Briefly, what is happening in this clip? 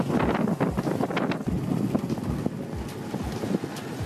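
A motorcycle tricycle (motorcycle with a sidecar) riding along a street, heard from inside the sidecar: engine and road noise with wind buffeting the microphone.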